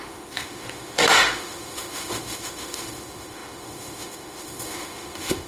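A short rough scrape about a second in as the rope-covered foam board is handled on the stone countertop, with a faint click just before it; otherwise a quiet room with a faint steady hum.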